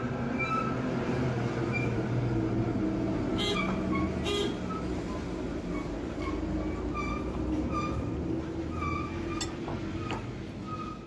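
Noodles being eaten with a fork from a ceramic bowl, with a few sharp clicks of the fork on the bowl, over a steady low hum and a short high chirp that repeats about twice a second.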